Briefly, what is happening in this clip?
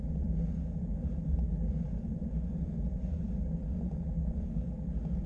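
A motor vehicle's engine running steadily with road and wind rumble as it drives up the road.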